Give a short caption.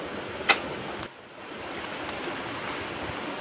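About a dozen sharp cracks, irregularly spaced, over a steady outdoor hiss.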